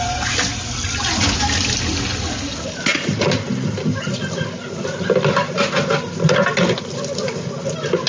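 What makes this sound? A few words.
kitchen sink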